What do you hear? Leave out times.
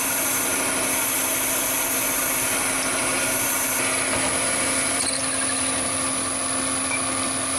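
Chinese mini lathe motor starting up after a few faint handling clicks, running steadily with a high whine while a multi-purpose carbide-tipped drill bores into the spinning marble sphere.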